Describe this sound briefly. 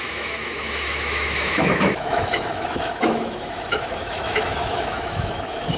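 Oxy-fuel cutting torch hissing steadily as it burns through rusted steel bodywork, with scattered short metallic knocks.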